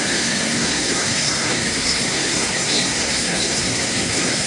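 Steady outdoor background hiss by a lake, with a few faint, short, high bird chirps in the middle.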